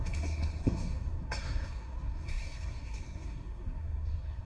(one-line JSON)
{"title": "all the mornings of the ... - jul 27 2013 saturday 07:42", "date": "2013-07-27 07:42:00", "latitude": "46.56", "longitude": "15.65", "altitude": "285", "timezone": "Europe/Ljubljana"}